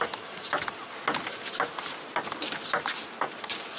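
Table tennis rally: the plastic ball clicking crisply off the table and the players' bats in a fast back-and-forth exchange, about two clicks a second.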